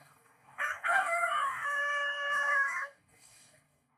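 A rooster crowing once: one loud call of about two seconds, starting about a second in, wavering at first and then held on a steady pitch before breaking off.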